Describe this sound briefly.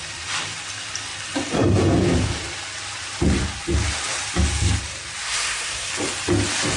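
Ginger-garlic paste sizzling in hot oil on a non-stick tawa.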